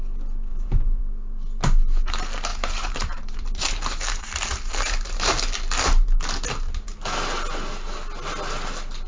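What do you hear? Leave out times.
A Bowman baseball card pack's wrapper being torn open and crinkled.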